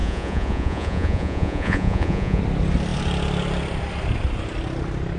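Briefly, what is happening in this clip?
A low, steady engine rumble with a faint humming tone.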